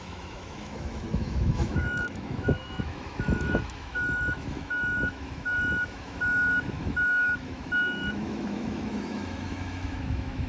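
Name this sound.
reversing alarm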